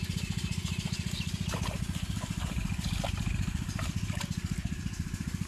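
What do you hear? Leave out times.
A small engine running steadily at a fast, even beat, with water trickling and splashing over it.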